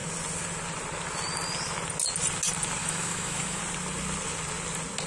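Two sharp metallic clinks, a steel plate knocking against the rim of a steel cooking pot, about two seconds in, and a fainter click near the end, over a steady outdoor background hiss.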